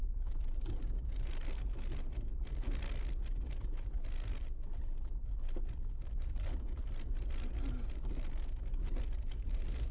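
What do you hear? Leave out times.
Jeep driving slowly over a rough desert dirt track: a steady low rumble of engine and tyres, with frequent small knocks and rattles from the bumps.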